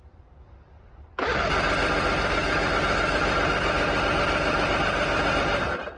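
Inline-six outboard motor turned over on its electric starter for a compression test. The cranking starts about a second in, runs steadily for about four and a half seconds, and stops abruptly; the cylinder under test reads about 145 psi.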